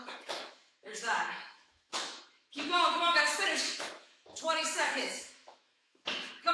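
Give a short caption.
A woman talking in short phrases throughout, with brief pauses between them.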